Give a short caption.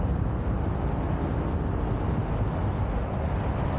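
Steady, even rumble of a ride on an electric beach wagon: wind buffeting the camera microphone over the wagon's running noise on the sand.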